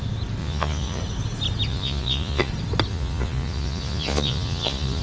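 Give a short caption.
Small birds chirping and twittering in short scattered calls.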